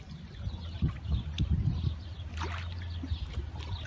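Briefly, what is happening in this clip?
Small waves lapping and splashing irregularly against the shore, over a low steady rumble.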